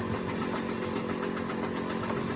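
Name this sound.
engine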